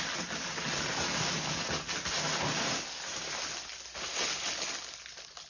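Plastic packaging crinkling and rustling as a plastic-wrapped microwave splatter cover is handled, loudest one and a half to two and a half seconds in and quieter after.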